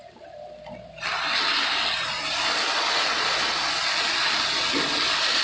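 A short click, then a steady, bright hiss that sets in abruptly about a second in and holds.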